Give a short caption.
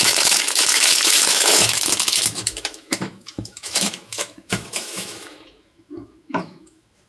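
Clear plastic wrapper crinkling and tearing as it is pulled off a tomato-shaped squishy toy.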